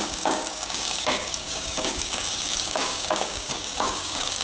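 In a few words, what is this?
stir-fry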